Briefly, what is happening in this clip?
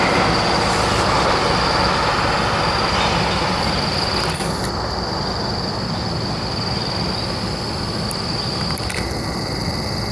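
A steady high-pitched trill of insects. Under it.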